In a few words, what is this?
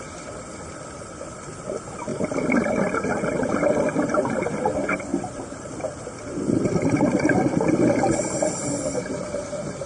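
water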